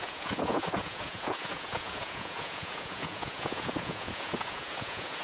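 Splitboard moving over snow: irregular crunches and scrapes over a steady hiss, a cluster of louder crunches about half a second in.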